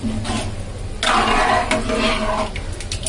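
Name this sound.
pouring liquid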